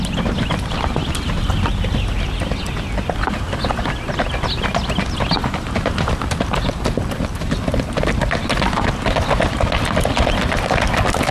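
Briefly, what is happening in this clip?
Hoofbeats of a Tennessee Walking Horse gaiting on a gravel drive.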